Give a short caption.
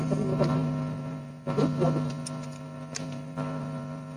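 Steady low electrical hum, with eating noises over it: soft noodle slurps and a few light clicks of chopsticks.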